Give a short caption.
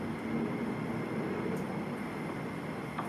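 A steady low rumble on a film soundtrack.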